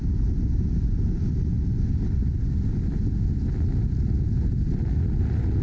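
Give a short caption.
Car driving at speed, heard from a camera mounted outside on the bonnet: a steady low rumble of wind and road noise that stays even throughout.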